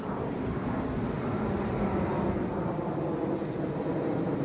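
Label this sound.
engine drone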